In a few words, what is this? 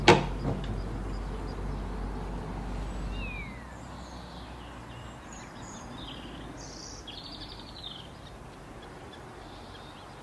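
glass bottle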